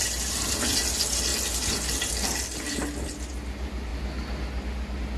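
Hot frying oil in a wok sizzling with a steady hiss just after the fish is lifted out and the flame is turned off. About three seconds in, it cuts to a quieter low hum.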